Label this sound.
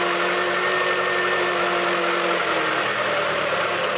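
car engine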